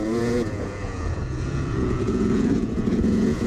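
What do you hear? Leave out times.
Yamaha YZ250X two-stroke dirt bike engine being ridden, revving up and down over and over, its pitch rising sharply with each twist of the throttle and dropping off between.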